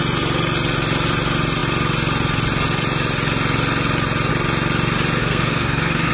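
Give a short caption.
Walk-behind motor hoe (rotary tiller) with its small engine running steadily under load as its tines work the soil.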